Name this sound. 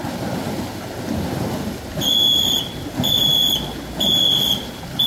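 whistle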